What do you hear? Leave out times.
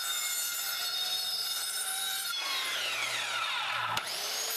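Ryobi circular saw running and cutting a row of shallow kerfs, set 3/4 inch deep, across a board for a half-lap joint.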